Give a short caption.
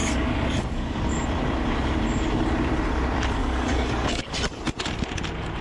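A loaded tractor-trailer's engine runs under way with steady road noise and a low rumble.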